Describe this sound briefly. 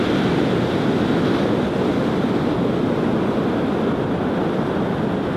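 Surf breaking and washing up a flat sandy beach.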